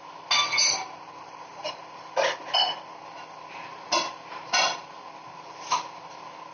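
Kitchenware clinking: about seven short, sharp metallic clinks, several coming in pairs, over a steady faint hum.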